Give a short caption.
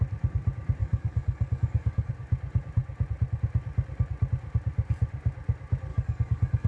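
Underbone motorcycle's small single-cylinder four-stroke engine running through an Organ Sport chicken-pipe aftermarket exhaust.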